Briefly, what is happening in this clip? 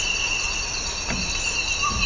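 Tropical forest ambience.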